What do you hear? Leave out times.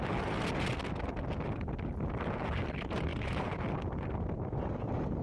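Strong wind buffeting a phone's microphone.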